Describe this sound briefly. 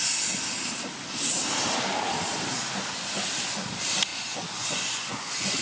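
Narrow-gauge steam tank locomotive moving slowly, hissing steam with an uneven beat of exhaust chuffs.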